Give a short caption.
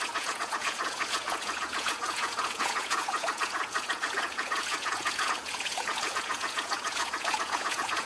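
Steady trickling water with dense, rapid chirping over it.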